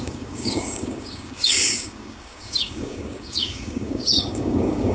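A small bird chirping over and over, short falling chirps about one or two a second. About one and a half seconds in there is a brief, louder hissing burst.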